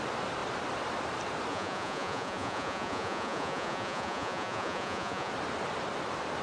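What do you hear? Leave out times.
Loud, steady rush of flowing water, an even hiss that does not change.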